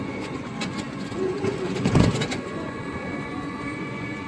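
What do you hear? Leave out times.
Engine of a small open motor vehicle running steadily with a constant hum while it drives along, with rushing air and rattle.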